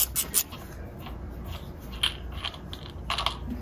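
Hand socket ratchet clicking quickly, about five clicks a second, as the bottom bolt of the outer cam chain tensioner is turned loose; the clicking stops about half a second in, followed by a few scattered light scrapes and clinks of metal tools and parts being handled.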